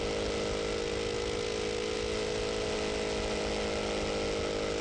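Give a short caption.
Sportbike engine running at a steady, near-constant pitch under a steady hiss.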